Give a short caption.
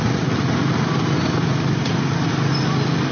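Steady low outdoor rumble, like distant traffic, with a few short high chirps.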